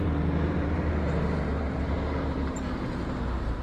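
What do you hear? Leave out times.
Farm tractor's diesel engine running steadily as it drives up and packs a pile of chopped grass silage, its note wavering slightly.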